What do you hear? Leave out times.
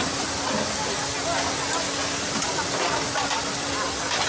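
Meat cutlets frying on a flat-top griddle, sizzling steadily, with scattered sharp clicks and scrapes of metal tongs turning the pieces.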